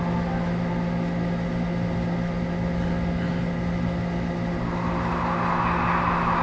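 Film soundtrack drone: a steady low hum with many held tones. About four and a half seconds in it is joined by a swelling noisy rush.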